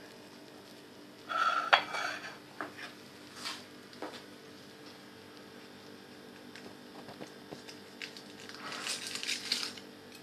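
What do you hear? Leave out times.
Ceramic plate clinking and scraping as it is handled on a hard counter.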